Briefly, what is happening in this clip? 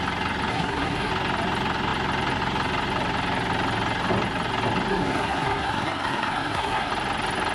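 Thaco Forland dump truck's diesel engine running steadily.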